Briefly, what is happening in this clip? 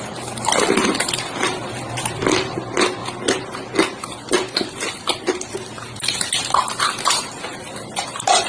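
A lump of white Turkestan clay being bitten and chewed.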